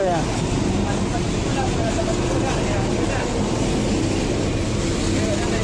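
Distant voices talking over a steady low rumble.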